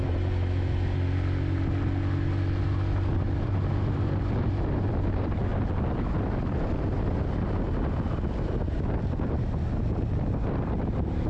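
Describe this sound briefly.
Small motorbike engine running at riding speed, with heavy wind rushing over the microphone. The engine note shifts a little from time to time.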